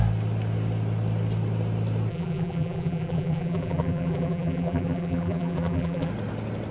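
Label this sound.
vehicle engine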